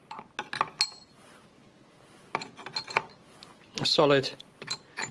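Weight discs clicking and scraping against one another as more are slid onto a stack, in two short bursts of knocks and a few more near the end.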